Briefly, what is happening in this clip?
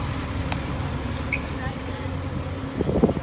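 Parked fire engine idling, a steady low hum.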